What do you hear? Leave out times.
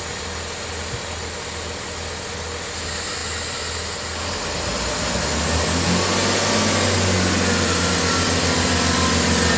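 Diesel passenger train moving along the platform, its underfloor engines and wheels growing steadily louder.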